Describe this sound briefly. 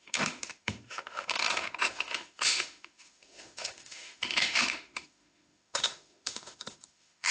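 Irregular sharp clicks, knocks and short scrapes of 3D-printed plastic padlock parts being handled and fitted together. A plastic key is worked in the lock body.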